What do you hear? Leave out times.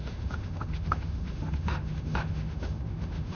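Irregular clicks, taps and light scrapes of hand work under a car as a new oil filter is threaded onto the engine by hand.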